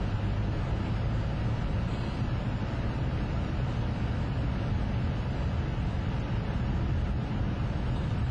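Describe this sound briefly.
Car driving, heard from inside the cabin: steady engine and road noise with a low hum.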